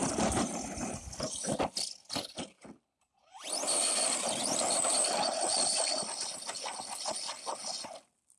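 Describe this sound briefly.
Arrma Senton 4x4 RC truck's electric motor running hard as its tyres spin and spray dirt and gravel across dry ground.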